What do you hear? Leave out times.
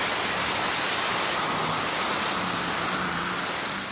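Big tractor-pulling engines running flat out under load. Several runs follow one another with abrupt cuts, each a loud, heavy engine drone; in the longest stretch the pitch wavers up and down as the engine labours.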